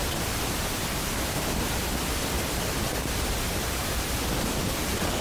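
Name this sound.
room tone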